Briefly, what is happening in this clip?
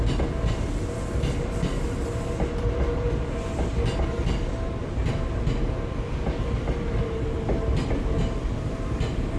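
Electric commuter train running past over a level crossing, its wheels clicking steadily over the rail joints.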